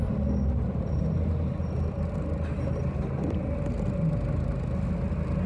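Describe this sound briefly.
City bus running, heard from inside the cabin: a steady engine drone and road noise.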